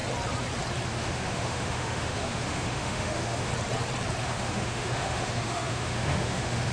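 Water pouring and splashing steadily into a live crab tank from a row of inflow spouts, with a steady low hum underneath.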